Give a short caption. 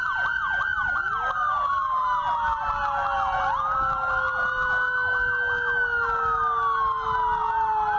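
Several emergency vehicle sirens sounding together from ambulances and police vehicles driving past. Slow rising-and-falling wails overlap with fast yelps.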